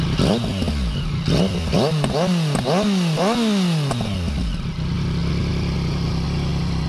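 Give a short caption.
Yamaha XSR900's three-cylinder engine through a Termignoni exhaust, revved with repeated quick throttle blips, each rising and falling back. The blips run close together and build to a longer rev.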